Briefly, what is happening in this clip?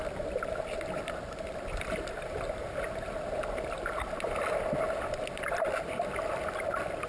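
Muffled underwater noise from a camera held below the surface, a steady dull hiss of moving water.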